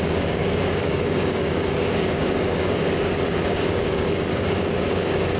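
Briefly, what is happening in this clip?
Ultralight trike's rear-mounted pusher engine and propeller running steadily at an even pitch in flight, with wind rushing over the open cockpit.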